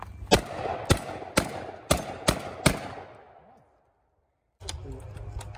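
A Beretta 1301 Comp Pro 12-gauge semi-automatic shotgun firing six shots in a fast string, about half a second apart. After a break, a further quick string of sharp cracks comes near the end.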